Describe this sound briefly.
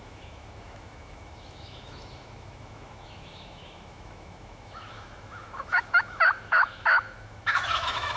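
Wild turkey.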